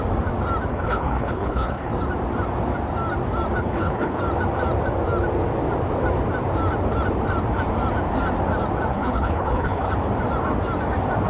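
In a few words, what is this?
highway traffic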